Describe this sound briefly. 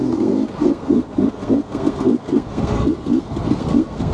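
KTM two-stroke dirt bike engine climbing rocky singletrack, the throttle chopping on and off in quick pulses.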